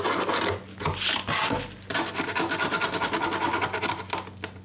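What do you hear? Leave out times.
The cut edge of a clear acrylic sheet being scraped by hand to take off the burrs of melted plastic left by angle-grinder cutting.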